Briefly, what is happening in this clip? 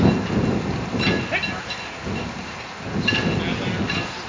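Wind buffeting the microphone, a low uneven rumble.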